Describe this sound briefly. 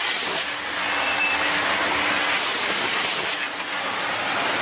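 Haas wafer baking line running.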